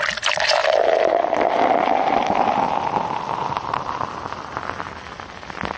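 Beer being poured into a glass, the pouring note climbing steadily in pitch as the glass fills, with many small clicks, loudest at the start and fading out near the end.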